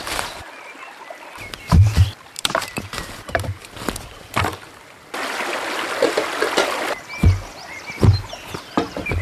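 Boots stepping on stones and leaf-strewn forest floor, with irregular dull thuds and sharp cracks of twigs. A stream runs behind.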